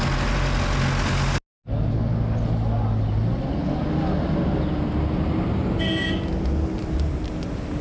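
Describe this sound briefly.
Heavy diesel truck engine idling: a steady low hum with hiss.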